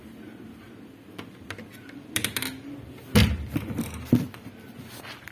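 Handling noise from a phone being picked up and moved: scattered clicks and rubs, with two louder thumps about three and four seconds in.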